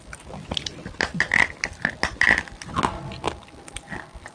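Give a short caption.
Close-miked biting and crunching of red slate pencil (sileti): sharp, brittle crunches in irregular clusters with chewing between them.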